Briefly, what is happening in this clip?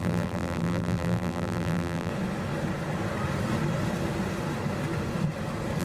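Sea surf washing and swirling over rocks on a rocky shore, a continuous low rush without pauses.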